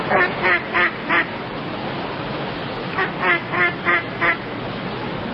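Duck quacking in two quick runs, four quacks and then five, about three a second, over a steady background hiss.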